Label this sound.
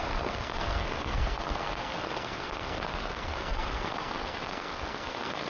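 rain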